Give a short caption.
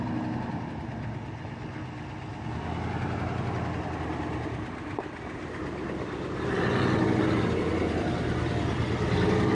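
Square-body GMC Suburban driving slowly up a dirt trail, its engine running low and steady.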